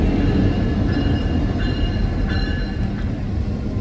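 Diesel-hauled freight train moving away after passing, its low rumble fading steadily.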